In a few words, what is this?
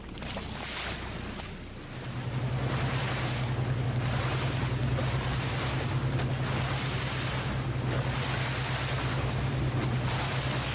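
boat engine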